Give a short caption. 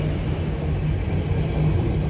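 Class 66 diesel-electric freight locomotive.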